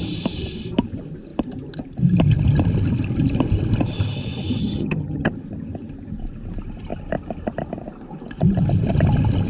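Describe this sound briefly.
Scuba diver breathing through a regulator underwater: a short high hiss on each inhale and a low bubbling rumble of exhaled bubbles, about six breaths.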